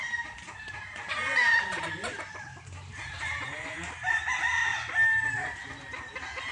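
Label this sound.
rooster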